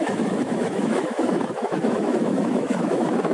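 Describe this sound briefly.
Bajaj Pulsar 150 motorcycle ridden at steady speed: a steady rush of engine and wind noise picked up by a camera on the rider.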